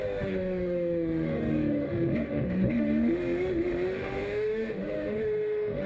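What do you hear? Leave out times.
1968 Trans-Am Camaro's 302 small-block V8 at full racing pace, heard from inside the cabin.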